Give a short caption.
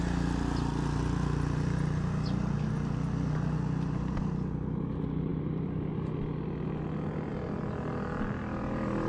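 Motor vehicles passing on a road.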